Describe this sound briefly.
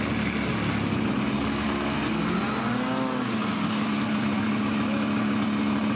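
Snowmobile engine idling steadily close by.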